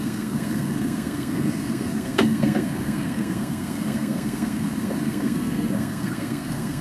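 Steady low background rumble like an idling engine or machinery, with a sharp knock about two seconds in and a few faint ticks from a marker writing on a whiteboard.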